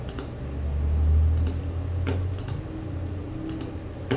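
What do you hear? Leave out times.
Computer mouse clicking: about ten short, sharp clicks at irregular intervals as drop-down menu items are picked.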